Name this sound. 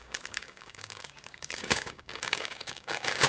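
plastic sleeve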